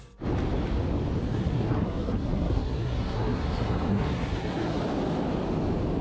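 Rough sea surf washing over shore rocks, with wind buffeting the microphone. The sound drops out briefly just after the start.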